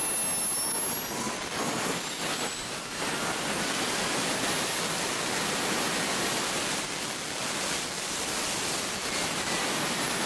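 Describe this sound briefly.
Kingtech K80E model-aircraft turbojet running on its first run.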